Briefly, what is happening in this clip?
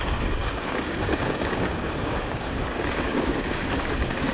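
Alpine skis sliding and scraping over a groomed corduroy piste in a continuous rush, with wind rumbling on the microphone.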